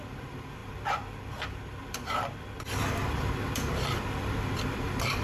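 A spatula stirring and scraping flattened rice (poha) around a non-stick frying pan, with irregular scrapes and light taps against the pan.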